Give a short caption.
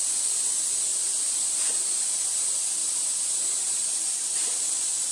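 Steady machine hiss of an automated car-body assembly line, with a faint steady hum beneath it and a few light ticks.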